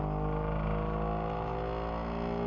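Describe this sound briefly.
Pioneer subwoofer driver overdriven hard enough to burn it out.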